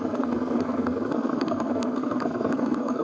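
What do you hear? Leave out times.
Ducati Hypermotard's V-twin engine running steadily at an even pitch as the motorcycle is ridden along a dirt forest road.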